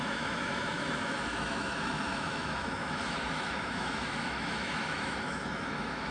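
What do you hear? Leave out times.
A loud, steady mechanical whirr from a motor-driven machine.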